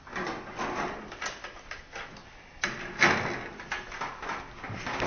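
Rigid plastic tanning-bed cover parts being handled and fitted together: irregular scraping, sliding and clicking, with a sharper knock about three seconds in.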